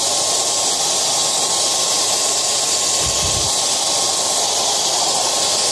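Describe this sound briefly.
Hair dryer running steadily: an even rush of blowing air with a faint, constant whine from the motor, and a few soft low bumps now and then.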